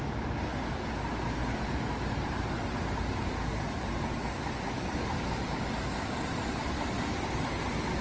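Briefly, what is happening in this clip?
Steady city street traffic noise: engines of passing buses, cars and scooters with a low rumble.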